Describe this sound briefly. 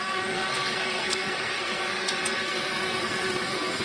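A vertical slotting machine running steadily while its single-point cutter slots the tooth floors of a steel gear, giving a steady machine hum.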